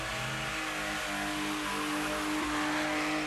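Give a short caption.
Volvo 700-series sedan doing a burnout.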